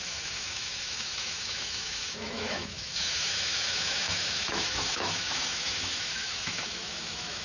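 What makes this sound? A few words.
frying pan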